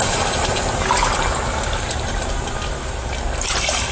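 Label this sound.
water pouring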